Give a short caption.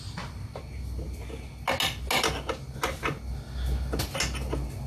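Metal tools clinking and knocking as the fuel-line fittings on the fuel filter are worked on.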